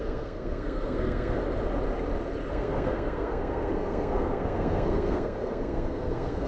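Motorcycle riding along a road at speed: steady, loud wind noise on the microphone mixed with engine and road noise.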